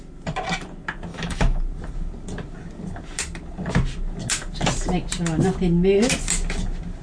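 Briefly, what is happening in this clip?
A die-cutting machine running a plate sandwich through to cut paper flower and leaf shapes, with irregular clicks and knocks from the acrylic plates being handled.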